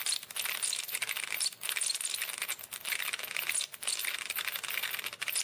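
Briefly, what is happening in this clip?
A neon flicker-flame candle bulb's glow discharge made audible through an LM386 amplifier and loudspeaker: a dense, high-pitched crackling hiss with chirp-like peaks, like a recording of a bird chirping with heavy rain falling on the microphone.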